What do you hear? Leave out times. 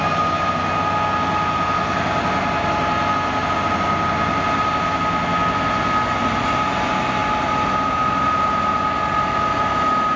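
A train accelerating at a station, its motor whine made of several tones rising slowly in pitch as it picks up speed, over a steady running rumble.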